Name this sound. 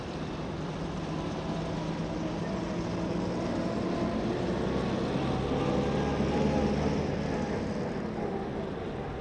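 car engine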